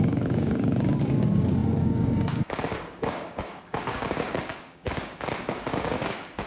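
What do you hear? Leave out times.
New Year's Eve firecrackers going off in a dense, continuous crackle of rapid bangs.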